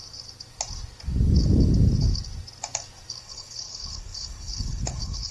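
A few separate computer mouse clicks, about half a second in, a double one about two and a half seconds in, and one near the end, as code is selected. Two soft low rumbles come between them, the louder about one and a half seconds in.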